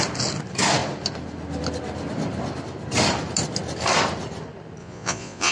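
Micrometer-type torque wrench being adjusted by twisting its knurled handle along the scale, with hand-on-metal rubbing and scraping and a few sharp clicks in the second half.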